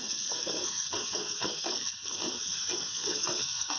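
Oil sizzling in a kadai as chana dal, red chillies, garlic and onion fry. A wooden spatula scrapes and stirs through them about three times a second.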